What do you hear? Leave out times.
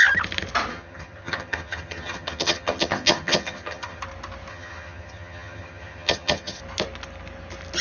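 Cockatiels eating seeds from a clear plastic seed cup: a long run of small, irregular clicks from husking seeds and beaks tapping the cup.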